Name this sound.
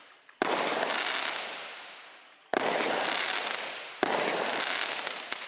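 fireworks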